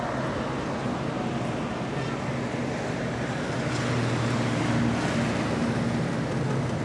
Santiago de Cuba, calle Alameda, traffic
6 December 2003, ~11:00